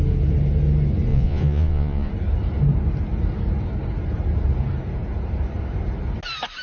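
Bus engine and road noise heard inside the passenger cabin: a steady low rumble with a hum. It cuts off abruptly near the end.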